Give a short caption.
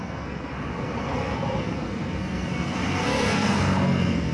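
Car driving on a road: a steady engine and tyre rumble with road hiss.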